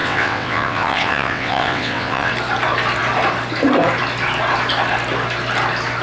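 Tap water running into a 180-gallon aquarium as it fills: an irregular trickling and splashing over a steady low hum, with one brief louder sound about four seconds in.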